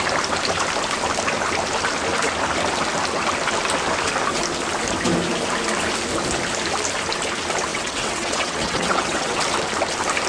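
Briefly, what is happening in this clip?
Water running and splashing steadily, as from a tap into a sink.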